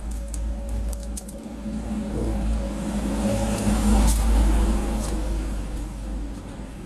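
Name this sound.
paper wrapper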